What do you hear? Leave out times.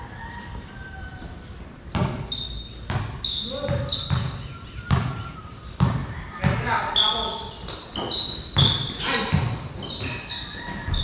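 A basketball bouncing and being dribbled on a hard court, irregular sharp thuds, mixed with short high squeaks of sneakers and players' shouts.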